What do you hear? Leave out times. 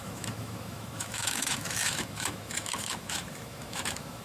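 Small LEGO toy truck pushed by hand across rough concrete: gritty rolling and scraping of its plastic wheels.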